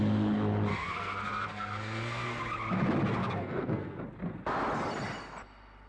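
Car engine running hard with tyres screeching for the first few seconds, then a crash with smashing windscreen glass about five seconds in.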